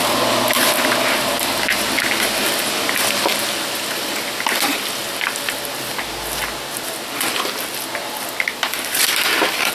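Finely grated carrot dressed with oil and vinegar being tossed with two plastic spoons in a plastic bowl: soft wet squishing with scattered light clicks and scrapes of the spoons against the bowl, more frequent near the end.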